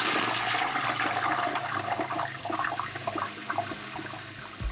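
Hot oil in a propane turkey-fryer pot bubbling and sizzling hard as a whole turkey is lowered into it on a hook, with many small crackles and pops. The rush is loudest at first and gradually eases.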